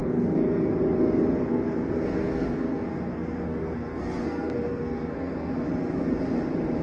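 A steady mechanical drone with a few held tones, easing off a little around the middle and building again near the end.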